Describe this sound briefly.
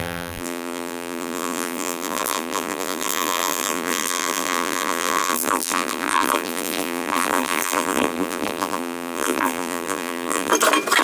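Light clicks, taps and scrapes of hand tools on an aluminium LED channel while wiring is prepared and soldered: a utility-knife blade scraping a rusty wire clean so solder will take, and a soldering iron touching the joints. A faint steady hum runs underneath.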